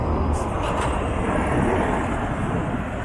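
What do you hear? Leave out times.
City street traffic: a bus drives past close by over a steady rumble of traffic.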